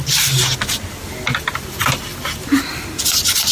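Paintbrush bristles scrubbing paint onto journal paper over wax crayon: a series of short, irregular scratchy strokes, strongest at the start and again near the end.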